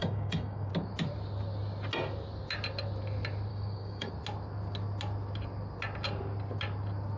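Half-inch-drive click-type torque wrench, set to 38 N·m, being worked on engine mount bolts: sharp metallic clicks at irregular intervals, the loudest about two seconds in.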